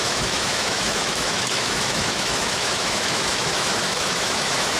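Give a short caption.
Steady rain falling, an even hiss of drops on leaves and ground.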